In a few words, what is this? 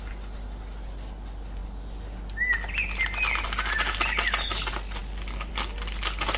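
bird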